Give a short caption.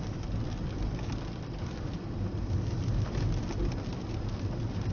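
Inside the cabin of a Mercedes-Benz car driving slowly on a wet road: a steady low rumble of engine and tyres under an even hiss of wet tarmac and rain, with a few faint ticks.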